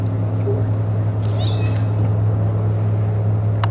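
Steady low electrical hum, with a short, high, wavering meow about one and a half seconds in and a brief falling squeak near the end.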